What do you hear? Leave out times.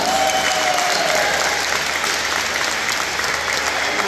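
Audience applauding: dense, steady hand-clapping.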